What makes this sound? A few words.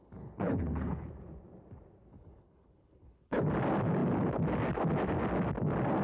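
artillery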